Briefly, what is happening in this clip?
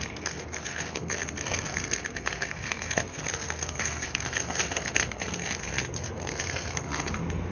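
Plastic packaging crinkling as it is handled.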